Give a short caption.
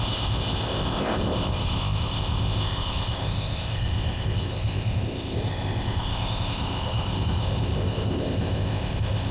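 Tattoo machine buzzing steadily as red ink is tattooed into the skin of the hip.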